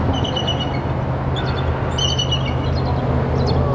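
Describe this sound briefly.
A bald eagle pair calling back and forth in series of short, high-pitched chattering notes.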